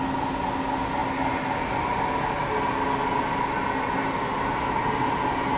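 Hankook Hanturn 95M CNC live-milling lathe running: a steady machine hum with a steady high whine over a bed of noise.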